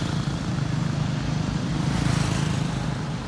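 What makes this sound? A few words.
motorbike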